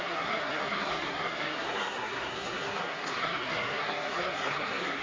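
H0-scale model electric locomotive running slowly along the track, a steady train-like rushing noise without pauses.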